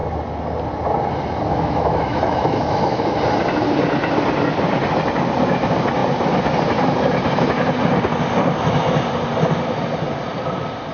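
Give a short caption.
Electric commuter train running, its wheels clattering over the rail joints.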